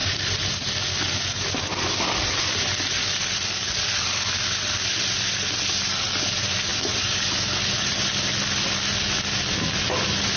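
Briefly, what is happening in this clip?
Fish steaks frying in hot oil in a nonstick pan: a steady sizzle.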